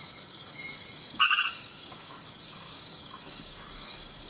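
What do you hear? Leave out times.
Night rainforest chorus of frogs calling over a steady, high-pitched insect drone.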